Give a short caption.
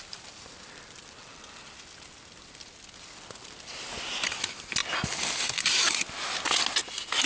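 Crinkling and rustling of packaging and nylon gear being handled close up.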